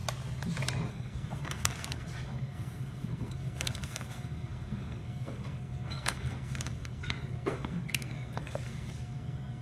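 Scattered small clicks and crinkles of a plastic zip-top bag being held open while a silicone spatula scrapes thick yogurt mixture from a metal bowl into it, over a steady low hum.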